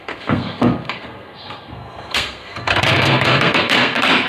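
Snap-on plastic lid being worked off a white plastic storage bucket: a few scattered clicks, then a dense run of loud plastic clicks and scrapes from about three seconds in as the lid comes free.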